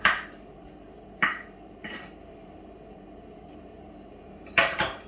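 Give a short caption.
Kitchenware being handled on a counter: a few short, sharp knocks and clinks of bowls and a cutting board being set down.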